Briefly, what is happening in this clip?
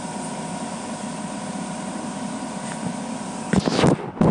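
Automatic car wash machinery running.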